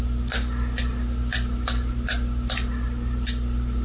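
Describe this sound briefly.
A metal spoon clinking against a clear glass bowl as it stirs and scoops thick grits.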